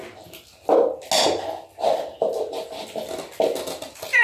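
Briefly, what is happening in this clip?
Hands working sticky slime over a metal mixing bowl: a string of short squelches and light clinks against the bowl.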